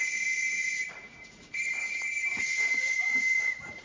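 Police whistle blown in two long shrill blasts, a shorter one and then a longer one of about two seconds that sags slightly in pitch at the end. It is raising the alarm during a chase.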